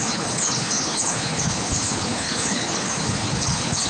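Many short, high chirps from several wild birds calling at once, over a low rumbling background noise.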